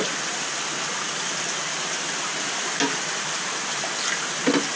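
Steady rush of running water in an aquarium, with a few short knocks as the landing net holding the catfish is lowered into the tank.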